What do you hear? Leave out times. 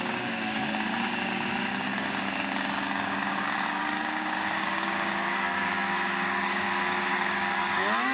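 Two-stroke racing snowmobile engines, an Arctic Cat among them.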